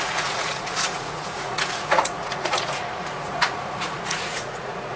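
Soft scrapes and a few light clicks of handling: fingers and a plastic pry tool moving against a laptop's plastic bottom case, over a faint steady room hum.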